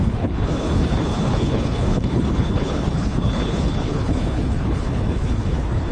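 Steady road and wind noise of a car driving at speed on paved road, a continuous low rumble with no change in pace. A faint thin high whine comes and goes over it.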